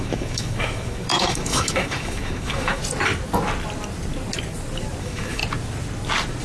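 Metal spoons clinking against bowls and dishes as people eat soup, with a few sharp clinks, the loudest about a second in, over a low steady background.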